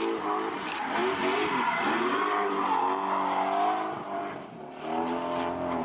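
A drift car's engine revving hard, its pitch rising and falling as the throttle is worked through a slide. The tyres squeal and skid under wheelspin as they smoke. The revs dip briefly about four and a half seconds in, then climb again.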